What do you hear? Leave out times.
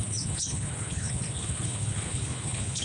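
A caged sunbird giving short, sharp high chirps, scattered irregularly over the whole stretch. Beneath them run a steady high-pitched whine and a low hum.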